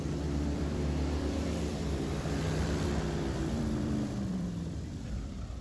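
Airboat's engine and caged air propeller running loud as it pulls away across shallow floodwater, its pitch rising and falling, then fading near the end.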